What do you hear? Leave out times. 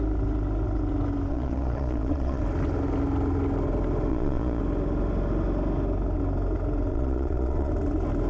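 Royal Enfield motorcycle engine running steadily at road speed, heard from on board the bike, its pitch rising and falling a little through the bends.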